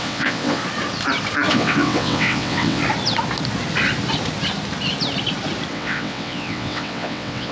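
Domestic ducks calling as they feed: a few loud short quacks about a half to one and a half seconds in, then many short high calls scattered through the rest.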